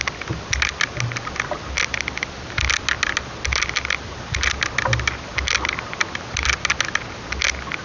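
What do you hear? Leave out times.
Small wooden fishing boat drifting at sea, with waves lapping and slapping against the hull in quiet, irregular knocks and splashes.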